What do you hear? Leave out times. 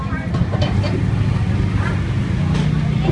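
Street traffic ambience.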